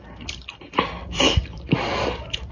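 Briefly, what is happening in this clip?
Close-up eating sounds: wet chewing and lip-smacking with many small clicks, and slurping of rice noodles in soup in several noisy bursts.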